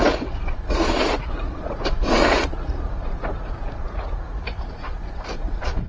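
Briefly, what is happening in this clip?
Instant ramen noodles being slurped from a bowl of broth, heard close up as a series of short, loud slurps.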